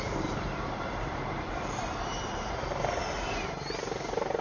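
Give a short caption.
Arfun Pro 95mm brushless micro quadcopter in fast flight, its motors giving a high whine that rises and falls with throttle over a steady rushing noise.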